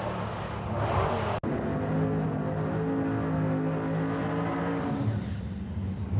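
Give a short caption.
Twin-turbo V8 Ford Cortina drag car launching and accelerating hard down the strip.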